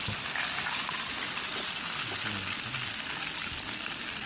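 Battered chicken deep-frying in hot oil in a small cast-iron gamasot cauldron: a steady hissing sizzle with small crackles and pops throughout.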